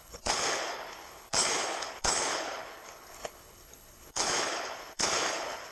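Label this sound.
pistol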